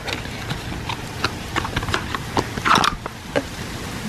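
Small clicks and taps of a cardboard product box and a plastic lotion tube being handled, with one louder brief rustle about three seconds in as the tube comes out of its box.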